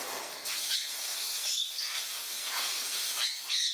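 Pet parrots calling with short, sharp, high squawks several times over a steady hissing rush of noise.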